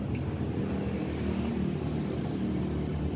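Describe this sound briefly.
Street traffic: a motor vehicle engine running steadily.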